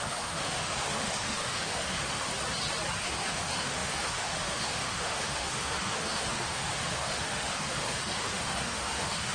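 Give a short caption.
Steady hiss of rain falling on leaves, with faint drips ticking now and then.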